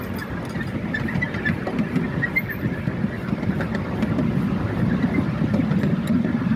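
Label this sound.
steam locomotive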